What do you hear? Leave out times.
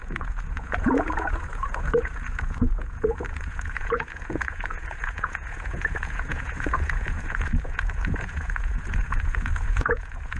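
Water gurgling and sloshing, heard underwater and muffled, with scattered clicks and knocks.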